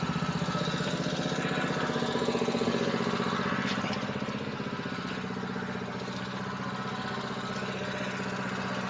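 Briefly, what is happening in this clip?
An engine running steadily at an even speed.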